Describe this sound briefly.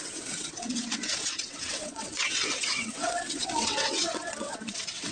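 Dry sand-cement lumps crushed and crumbled in bare hands: a dense gritty crunching of many small sharp crackles over a steady hiss of falling grit and powder.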